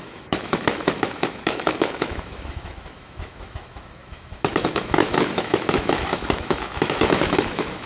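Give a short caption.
Aerial fireworks display: rapid, overlapping bangs and crackling.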